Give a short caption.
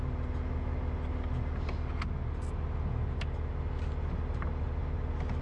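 Heavy tow truck's engine idling steadily, with a few sharp clicks and taps from a tow light bar being handled and fitted to a truck's front bumper.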